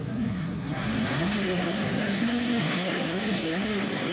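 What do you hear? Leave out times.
Several motocross dirt bike engines revving on the track, their pitches rising and falling and overlapping one another.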